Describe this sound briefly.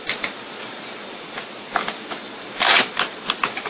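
Plastic housing of a cheap USB speaker bar being pried open at its snap-fit latches with a small screwdriver: a couple of faint clicks.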